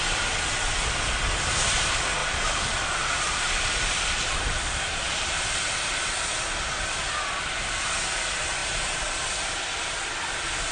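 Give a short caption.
Steam locomotive blowing off steam.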